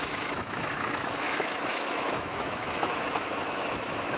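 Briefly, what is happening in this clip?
A heritage BR diesel-hydraulic locomotive hauling a train under power, heard from an open coach window behind it: a steady engine drone over the clicking of wheels on rail joints and the rush of the moving train.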